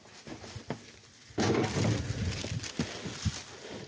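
Rustling and crunching of storm debris as someone moves through it, with a loud crunching rustle about one and a half seconds in, then scattered light knocks and clicks.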